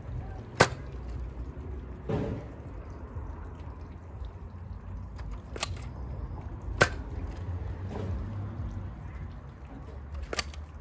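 X-Shot Blastercorn spring-powered foam dart blaster being primed and fired: sharp plastic clacks in three pairs about a second apart, with softer handling rustles between shots as darts are loaded.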